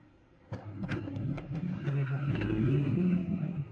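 A motor vehicle's engine running, coming in under a second in and growing louder over the next few seconds, with a few light clicks.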